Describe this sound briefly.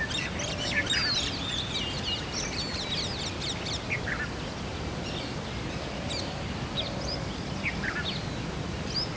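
Morning birdsong: many small birds chirping and trilling at once in quick overlapping calls, over a steady low background hum.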